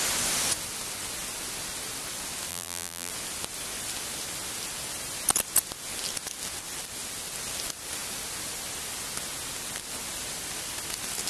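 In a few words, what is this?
hiss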